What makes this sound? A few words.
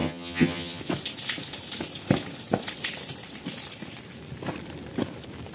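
rain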